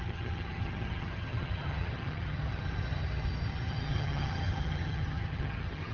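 RC paramotor's propeller motor whining at a steady high pitch in the distance, over a low rumble of wind on the microphone.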